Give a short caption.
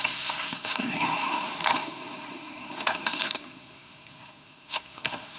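A metal euro lock cylinder being handled: scattered light clicks and knocks of metal on metal and on the work surface as it is set down and turned in the fingers.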